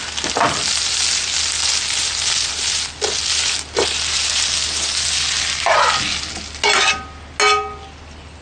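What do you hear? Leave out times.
Leafy greens sizzling in a frying pan on a gas stove as they are stirred and tossed with a metal spoon.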